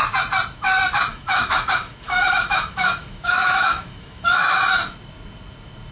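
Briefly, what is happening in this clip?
Male green junglefowl calling: faint clucks.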